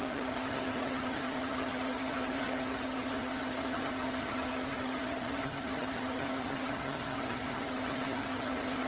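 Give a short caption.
Toyota 1SZ-FE 1.0-litre four-cylinder engine idling with a steady hum while its idle speed is adjusted. It is misfiring slightly because a sensor connector on the air filter box is left unplugged.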